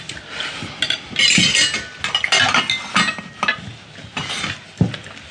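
Cutlery and tableware clinking and scraping on plates, with a metal cooking pot set down on the table: a quick run of sharp clinks and short scrapes, busiest in the middle.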